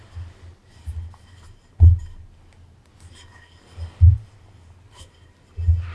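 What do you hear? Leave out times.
Wooden rolling pin rolling out bread dough on a silicone baking mat: faint rubbing as it is pushed back and forth.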